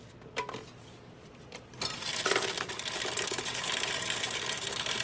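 A single clack about half a second in, then a fountain-drink machine's ice dispenser dropping ice into a foam cup, a loud clatter for about three seconds that cuts off suddenly.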